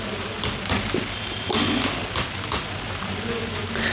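A few faint, sharp clicks and taps from hands handling a plastic rechargeable LED emergency light near its control knob, over a low steady hiss.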